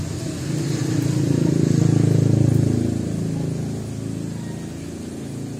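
A low rumble with a steady hum in it, building to its loudest about two and a half seconds in and then fading away.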